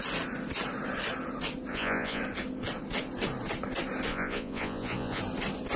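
Quick, repeated brush strokes through the brushed-out acrylic yarn hair of a crocheted amigurumi dog, a short scratchy swish about three times a second, fluffing the yarn into fur.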